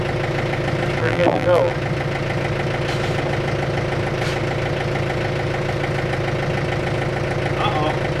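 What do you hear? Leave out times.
John Deere 110 backhoe loader's diesel engine idling steadily.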